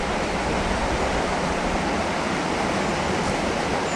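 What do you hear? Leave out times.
Steady outdoor wind noise.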